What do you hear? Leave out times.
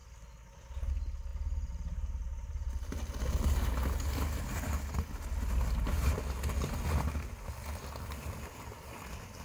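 Tata Nexon SUV driving over a rough, rocky track.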